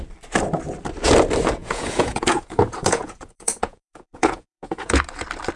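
Cardboard model-horse box with a plastic window being opened by hand: irregular knocks, scrapes and crinkles of cardboard and plastic packaging, with sharper knocks about a second in and again near the end.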